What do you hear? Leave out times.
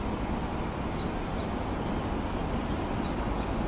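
Distant helicopters flying in formation: a steady low rumble with no separate beats or events.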